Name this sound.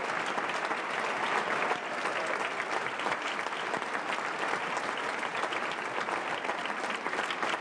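audience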